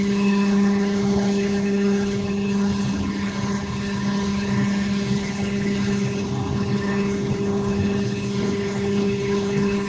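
Double-head CNC stone carving machine running, its two spindles cutting wet marble blocks: a steady pitched hum with a constant tone that holds unchanged.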